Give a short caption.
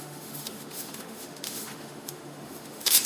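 Sheets of paper and card being handled and turned over inside a cardboard folder: dry rustles and crackles.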